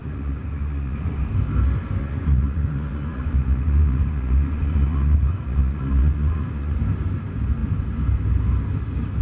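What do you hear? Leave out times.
Riding noise on a moving Honda motorcycle: a loud, uneven low rumble of wind on the microphone over the engine running at road speed.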